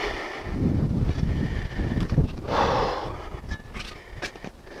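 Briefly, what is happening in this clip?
Steel shovel scraping and chopping through loose topsoil as it is spread out evenly in a deep planting hole: a long, uneven run of short scrapes and knocks.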